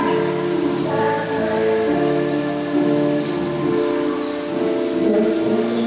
Каптаруны, Беларусь - Naka's performance during Chronotop art festival
2 July 2016, 20:40